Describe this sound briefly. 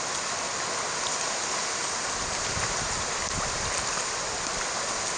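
Fast-flowing river rapids rushing steadily.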